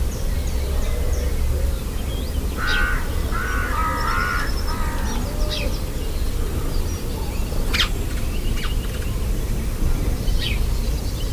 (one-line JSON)
{"title": "Punnetts Town, Heathfield, UK - Cuckoo Calling 1 May 2019", "date": "2019-05-01 06:00:00", "description": "Cuckoo arrived on 19 April - has been calling most mornings. Woke up at 6am to hear this beautiful sound. Tascam DR-05 internal mics with wind muff. Amplified slightly in Audacity", "latitude": "50.96", "longitude": "0.31", "altitude": "119", "timezone": "Europe/London"}